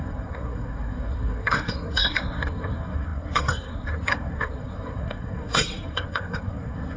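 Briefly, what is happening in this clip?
Hand tools clinking on metal in a car's engine bay as mount bolts are worked by hand.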